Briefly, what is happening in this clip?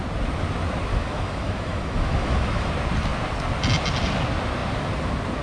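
Steady rushing noise of a mountain stream mixed with wind buffeting the microphone.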